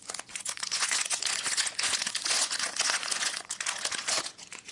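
Foil wrapper of a Panini Prestige basketball card pack crinkling as it is handled and torn open: a dense run of crackles that stops shortly before the end.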